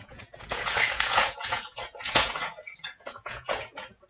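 Wrapper of a 2015-16 O-Pee-Chee Platinum hockey card pack crinkling and tearing as it is opened, crackling thickly for the first couple of seconds, then lighter clicks and rustles as the cards are handled.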